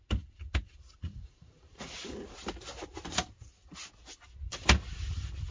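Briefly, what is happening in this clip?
Plywood boards being shifted and laid flat over folded car seats: a string of wooden knocks, clunks, scrapes and rubbing.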